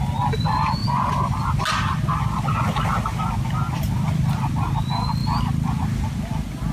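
Birds calling at a lake edge: a run of short repeated calls, a thin rising whistle twice, and a sharp click about one and a half seconds in, over a steady low hum.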